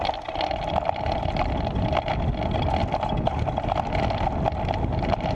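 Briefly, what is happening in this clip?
Mountain bike ridden fast downhill over loose gravel and rocks, heard from a camera on the bike: a continuous rumble and rattle of the knobby tyres and frame.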